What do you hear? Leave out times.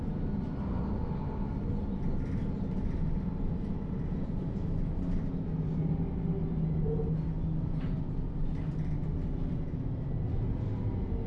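Onboard sound of a 2008 MAN NG 323 (Lion's City G) articulated city bus under way, its diesel engine and ZF automatic gearbox running steadily with road noise.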